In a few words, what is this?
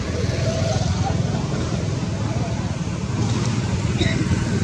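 background noise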